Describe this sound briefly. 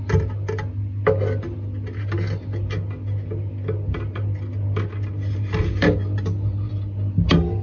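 Irregular sharp clicks and ticks over a steady low hum.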